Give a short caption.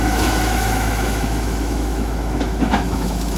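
Hitachi EX120 hydraulic excavator's diesel engine running steadily.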